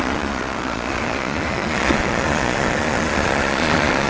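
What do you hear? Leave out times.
Small waves breaking on a beach of round pebbles, the backwash washing over and rolling the stones, with a steady wash of surf and some wind on the microphone.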